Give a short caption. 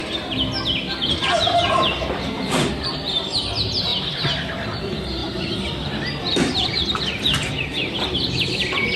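Many wild birds chirping and calling.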